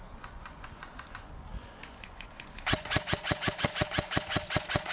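An M4-style airsoft rifle firing a long full-auto burst, starting about three seconds in, at about seven shots a second. Faint scattered clicks come before it.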